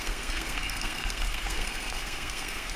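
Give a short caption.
Wind rumbling on the microphone and wheels rolling over wet asphalt while two huskies pull the rig at a run, with scattered light clicks and taps throughout.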